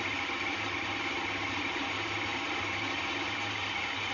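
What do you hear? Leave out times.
Vertical milling machine running steadily.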